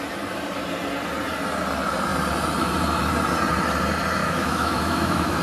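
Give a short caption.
Pakora batter frying in hot oil in a large karahi.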